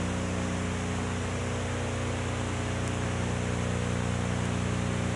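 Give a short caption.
Steady electrical hum over a layer of hiss, with no other sound.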